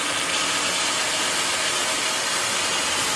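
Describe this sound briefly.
Home-made external recirculating cone protein skimmer running on its pump: a steady rushing noise of water and air with a constant hum.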